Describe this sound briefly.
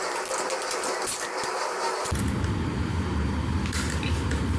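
Light clicks and taps from a small screwdriver and from the plastic and metal parts of RC landing gear and servos being handled.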